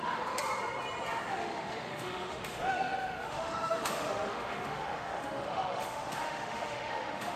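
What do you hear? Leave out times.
Badminton doubles rally: rackets striking the shuttlecock in short sharp cracks, now and then, with sports shoes squeaking on the court floor, in a large echoing hall.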